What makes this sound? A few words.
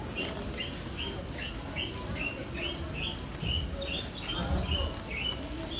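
shopping cart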